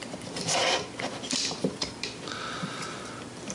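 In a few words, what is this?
plastic parts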